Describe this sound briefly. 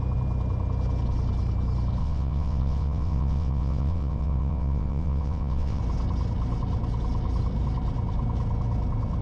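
Cessna 182T's six-cylinder Lycoming IO-540 engine running steadily at low taxi power, heard from inside the cabin.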